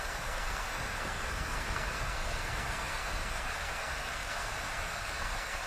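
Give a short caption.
Many fountain jets splashing down into a pool, a steady rush of falling water, with an uneven low rumble underneath.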